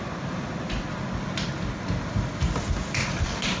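Scattered faint clicks and light taps as a wire dehydrator tray with a sheet of raw cracker dough is handled and eased into place.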